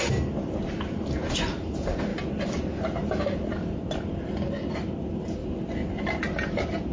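Long metal spoon clinking and scraping against an enamelled pot as thick chili is stirred, with scattered light clinks, the sharpest about half a second in.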